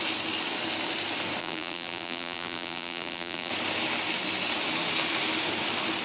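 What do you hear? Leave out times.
Vegetables frying in a pan on the stove, a steady sizzle: youmaicai lettuce being stir-fried with canned black-bean dace.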